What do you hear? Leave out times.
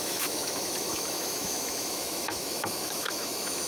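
Water pouring from a clear plastic jug into a cooking pot, a steady splashing hiss.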